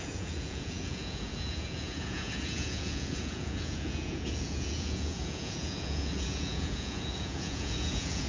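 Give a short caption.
Freight train of autorack cars rolling past on a curve: a steady rumble of steel wheels on rail with a faint high wheel squeal.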